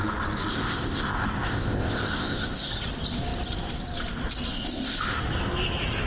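Go-kart driven at speed through a run of corners, heard from on board: the kart's motor drones with a pitch that shifts up and down, under a high squealing hiss from the tyres.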